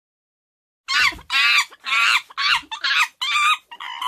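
A run of about six short pitched animal calls, starting about a second in, of the clucking kind a hen makes.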